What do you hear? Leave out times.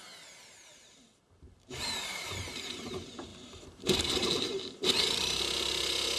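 Electric drill with a spade bit boring holes into a weathered log.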